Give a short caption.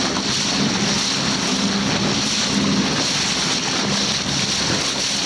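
Small boat's motor running steadily under wind and water noise.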